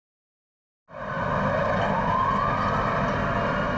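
After a second of silence, an emergency-vehicle siren wails, its pitch rising, over a low steady hum.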